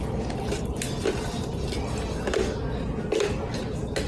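A utensil scraping and clicking against the inside of a mayonnaise jar as mayonnaise is dug out: four or five short clicks, the loudest a little past the middle, over a faint background.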